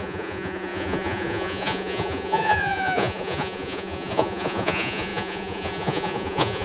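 Husky puppy giving one high whine about two and a half seconds in, sliding down in pitch, amid scattered clicks and rustles of puppies moving in a wire crate. A steady low hum runs underneath.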